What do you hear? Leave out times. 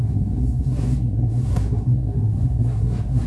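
Steady low hum of a cabin's room tone, with a few faint soft rustles of a terry towel being rolled up by hand on a bed.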